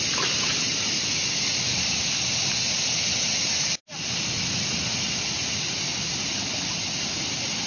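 Steady wash of ocean waves breaking on a rocky shore, cutting out for an instant about halfway through.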